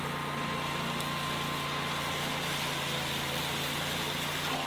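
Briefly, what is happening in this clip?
Ventrac 4500K compact tractor's Kubota diesel running under load at steady speed, driving its Tough Cut brush mower deck through thick overgrown brush and grass.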